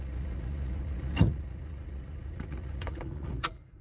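Car engine idling, heard from inside the cabin, with one sharp knock about one and a half seconds in. Near the end come a few short clicks and the engine's low rumble cuts off as it is switched off.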